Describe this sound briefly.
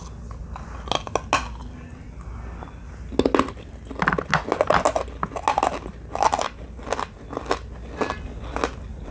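Close-up crunching and chewing of dry edible clay.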